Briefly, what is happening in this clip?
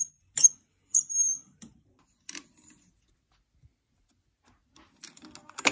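Hand-held tube cutter being turned around a metal swimming-ladder leg tube, its cutting wheel giving short high squeaks among small clicks.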